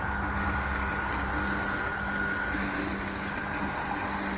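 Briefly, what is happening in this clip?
Mammotion LUBA 2 robotic lawn mower driving and cutting grass: its electric motors give a steady whine, a low hum under a higher wavering tone.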